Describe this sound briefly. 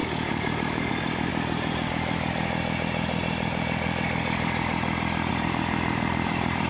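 Cummins 5.9 inline-six turbo diesel running steadily with its valve cover off, the rocker arms and valve train open to the air. The engine has chewed up several pushrods, bending them.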